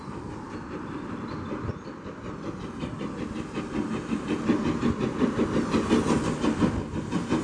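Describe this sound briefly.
Taff Vale Railway O2 class 0-6-2 tank engine No. 85 departing under steam.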